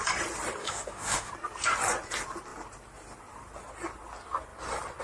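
A hand mixes rice and curry on a food tray, with a scatter of short wet squishing and scraping sounds, the loudest in the first couple of seconds. Near the end, a handful of rice goes into the mouth with chewing and mouth sounds.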